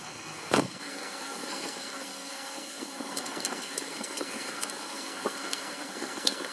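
A single thump about a second in, as a sheet of corrugated cardboard is handled and set down, over a steady low hum with a few faint clicks.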